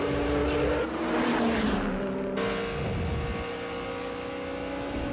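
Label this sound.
car engine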